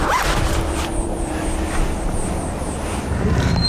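A jacket zipper pulled once in a quick rising zip about a third of a second in. Afterwards only quiet outdoor background with a faint, steady high whine.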